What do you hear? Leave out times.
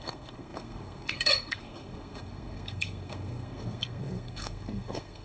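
A person eating a bowl of chicken noodle soup close to the microphone.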